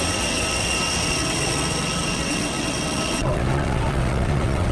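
Steady high whine of a jet aircraft standing on the apron, several thin tones over a rushing hiss. About three and a half seconds in it cuts off abruptly, replaced by the louder low rumble of the airport bus's engine heard from inside it.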